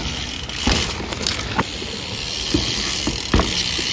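Mountain bike rolling over a dirt trail and a small wooden drop platform: a steady rush of tyre noise with several sharp knocks as the wheels go onto and drop off the boards.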